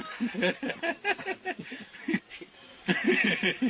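A person laughing in a run of short bursts, loudest about three seconds in.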